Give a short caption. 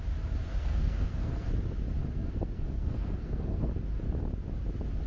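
Wind buffeting the microphone over a steady low rumble of water and the triple-deck ferry's engines as it docks on a spring line.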